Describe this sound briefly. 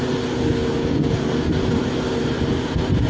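Caterpillar 336 hydraulic excavator's diesel engine running under load as its bucket digs into earth and rock, with scraping, knocking and clanking.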